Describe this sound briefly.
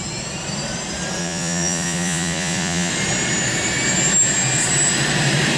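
Airbus H145 air ambulance helicopter's turbine engines starting up.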